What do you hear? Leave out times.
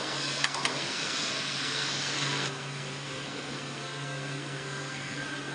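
Steady low mechanical hum.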